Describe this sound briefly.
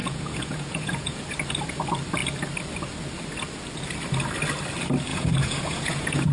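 Kayak paddle strokes.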